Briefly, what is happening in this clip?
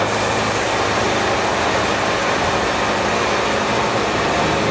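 Wood-Mizer band sawmill running steadily, an engine hum under a loud hiss.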